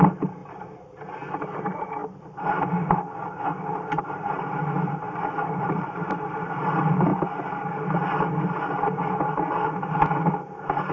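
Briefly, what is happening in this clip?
Sewer inspection camera being pushed down a drain line: a steady scraping rumble of the push cable and camera head against the pipe, broken by irregular knocks.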